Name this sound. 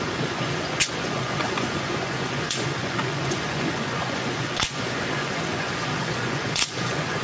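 clicks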